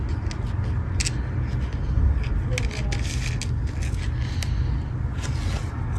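Fingertips and nails picking up and shifting small 3D-printed resin model parts on a tabletop: irregular light clicks and short scrapes, over a low steady hum.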